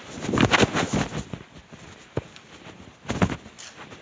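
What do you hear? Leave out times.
A run of irregular knocks and clicks.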